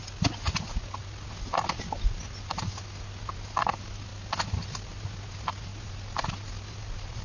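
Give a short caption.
Sparse, irregular light clicks and taps of small accordion reed plates being handled and set down on a cutting mat while their valves are fitted.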